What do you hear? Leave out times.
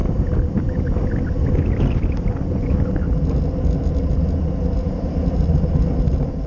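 Wind buffeting and steady road rumble on a handlebar-mounted GoPro Session as a road bike descends at speed, a continuous low rush with tyre noise from the asphalt.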